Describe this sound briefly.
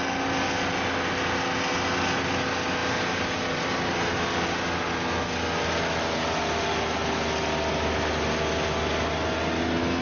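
Softrak tracked harvester's diesel engine running loud and steady as the machine drives along.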